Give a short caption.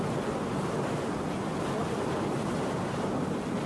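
Wind buffeting the microphone over the steady wash of choppy water around a moving boat, a continuous rushing noise with small rises and falls.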